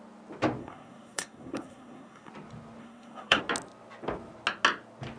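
Scattered light knocks and clicks, about ten, irregularly spaced, from someone moving about and handling things in a small room.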